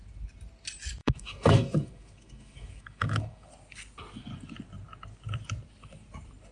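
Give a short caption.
Handling noise from a Weber iGrill 2 wireless thermometer as its temperature-probe plugs are pushed into the sockets.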